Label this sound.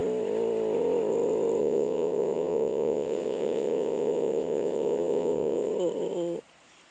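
tones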